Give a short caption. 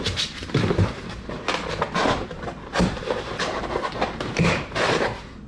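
Crossbow parts and packaging being handled inside a cardboard shipping box: irregular rustling and shuffling with a few sharp knocks.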